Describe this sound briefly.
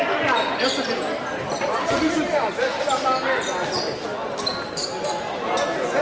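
Players' voices calling and talking in a large echoing sports hall, with a handball bouncing on the wooden court floor.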